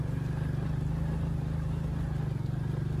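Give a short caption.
Motorbike engine running steadily while riding, a constant low drone with no change in speed.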